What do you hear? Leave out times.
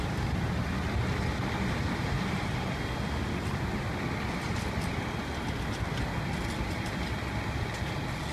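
Steady city street traffic with vehicle engines running.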